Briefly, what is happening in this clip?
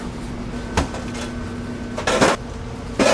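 Metal baking trays and utensils clattering and knocking as buns are handled, several sharp strikes scattered through.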